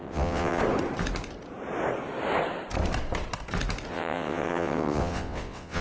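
Sound-design transition effects: whooshes that swell and fade every second or two, punctuated by sharp hits with a low thud. The heaviest hit comes about three seconds in.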